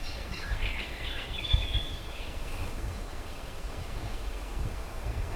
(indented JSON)
{
  "title": "Tuczno near Poznan, Steszewskie Lake",
  "date": "2010-06-03 16:49:00",
  "description": "standing at the shore, very close to water, picking up lake and forest ambience",
  "latitude": "52.52",
  "longitude": "17.15",
  "altitude": "99",
  "timezone": "Europe/Warsaw"
}